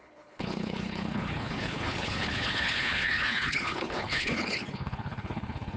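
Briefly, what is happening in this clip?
A racing go-kart's engine running loud at high revs, heard from the driver's seat.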